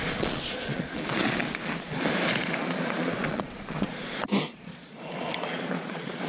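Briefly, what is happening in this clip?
Irregular scuffing, rustling and clicking: an angler in waders stepping on wet beach sand and handling a landed silver salmon, with clothing brushing against the body-worn camera.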